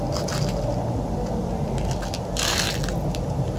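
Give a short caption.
Small cardboard box of grape Nerds candy being handled: light crackles as the thin card flaps flex.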